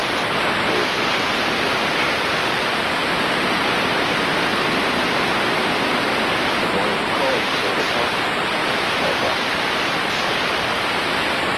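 Steady static hiss from a blank, unrecorded stretch of videotape, even and unchanging.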